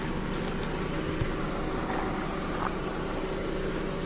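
Steady high-pitched insect drone, with a low steady hum beneath it.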